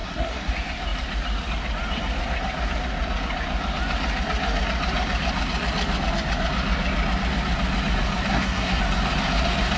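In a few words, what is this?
diesel locomotive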